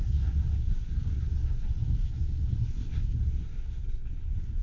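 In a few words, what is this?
bus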